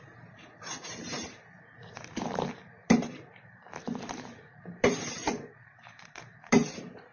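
Milk being scooped up with a steel ladle and poured back into a steel saucepan on the stove, several splashy pours with sharp metallic clinks of the ladle against the pan, mixing the milk and water as it heats.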